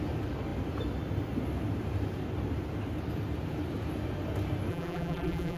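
Steady low rumble of ambient background noise with no voices, and a faint small click about a second in.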